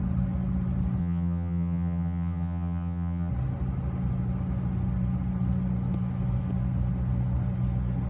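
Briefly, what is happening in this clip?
Cabin noise inside a CRJ-700 regional jet taxiing: a steady low drone from its rear-mounted GE CF34 turbofans at low thrust, with a constant deep hum.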